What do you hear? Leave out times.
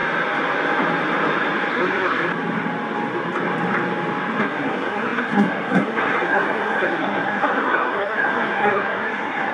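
Large electric dough mixers running.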